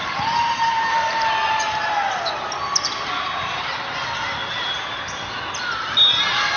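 Indoor volleyball play in a large multi-court hall: the ball being struck and hitting the floor in scattered sharp smacks, with short squeaks from sneakers on the court and voices of players and spectators around the hall.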